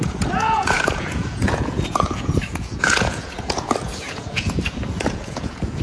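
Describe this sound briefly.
Pickleball play: irregular sharp pops of paddles striking the plastic ball and the ball bouncing on the court, with players' voices at times.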